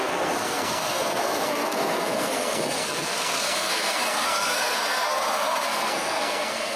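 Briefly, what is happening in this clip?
Fendt 724 Vario tractor's six-cylinder engine working under load as it pushes grass with a front buckrake.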